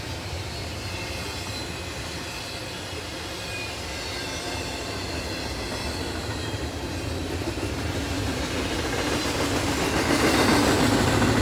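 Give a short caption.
Air horn of a CSX ET44AH locomotive leading an approaching intermodal freight train.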